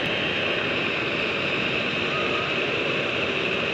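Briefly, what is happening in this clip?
Diesel engines running steadily as a Mahindra backhoe loader digs and loads soil into a Mahindra 575 tractor's trolley.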